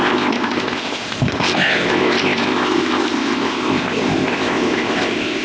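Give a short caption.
Fezzari La Sal Peak mountain bike riding a dirt trail.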